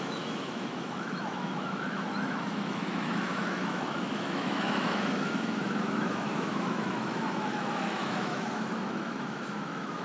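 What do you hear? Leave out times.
Busy street traffic of motorbikes and cars running past.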